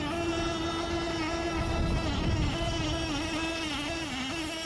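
Radio-controlled speedboat's motor running at high speed across the water: a steady high whine whose pitch wavers and dips briefly a few times.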